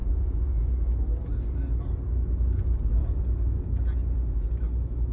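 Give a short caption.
Steady low rumble inside a car's cabin, with faint voices from the broadcast playing on the dashboard TV unit.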